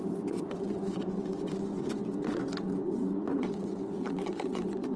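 A rag rubbing over the face of a new brake disc to wipe off its anti-rust coating with brake cleaner, with a few light knocks as the disc is handled. A steady hum runs underneath.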